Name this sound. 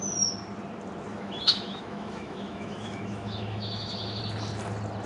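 dove wings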